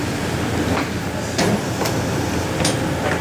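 Shuttle bus engine running with a steady low rumble, with a few sharp knocks, such as luggage and feet on the bus floor and door, over it.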